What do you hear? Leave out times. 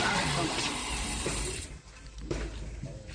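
A handheld electric power tool cutting along the new timber rail of a wooden boat. Its motor pitch sags and recovers over and over as it bites into the wood.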